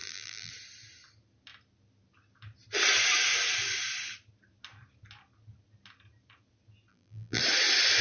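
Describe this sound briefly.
A man sniffing hard at a bar of soap pressed to his nose: five long, loud breaths with short pauses between them, each starting sharply and fading away.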